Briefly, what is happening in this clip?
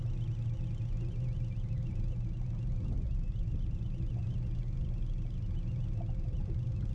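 Boat's outboard motor running steadily at trolling speed, a constant low hum.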